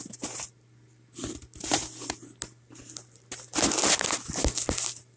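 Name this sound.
handling noise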